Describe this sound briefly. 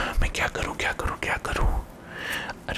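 A man whispering close to the microphone, with breathy puffs and small mouth clicks between the whispered words.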